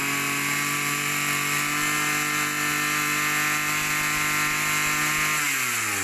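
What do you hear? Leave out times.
Small two-stroke brush cutter engine, a 37–38 cc Kawasaki on a Maru cutter, idling.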